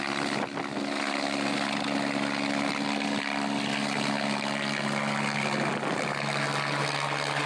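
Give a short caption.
Helicopter's rotor and turbine engine running steadily with a layered hum of engine tones, lifting away after an aborted landing attempt and later flying low overhead.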